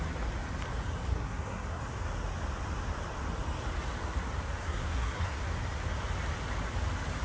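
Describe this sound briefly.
Water from a large display fountain's many jets splashing down into its basin: a steady rain-like rushing with a low rumble underneath.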